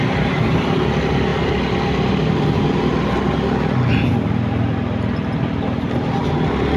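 Motorcycle engine running with the rush of road and traffic noise as the bike rides along a city street. A short, louder sound with a falling pitch comes near the end.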